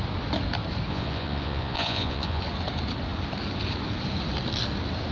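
Skateboard on smooth concrete: one sharp clack of the board about two seconds in, with a few lighter clicks before and after, over a steady low rumble.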